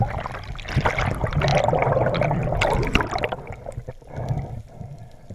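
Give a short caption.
Muffled underwater water noise around a swimming diver's camera, heard through its housing.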